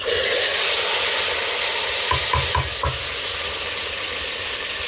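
Hot tadka oil, with fried onion, red chillies, curry leaves and cumin, poured into a pot of lentil dal, hitting it with a loud sizzle that settles into a steady hiss. Four quick metallic taps come about two to three seconds in, and the sound cuts off suddenly at the end.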